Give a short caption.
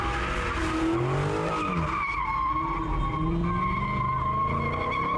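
A car doing donuts: its tires squeal on the pavement with a steady high pitch.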